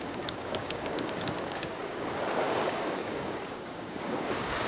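Sea waves washing and surging, swelling from about two seconds in, with a run of light clicks over the first two seconds.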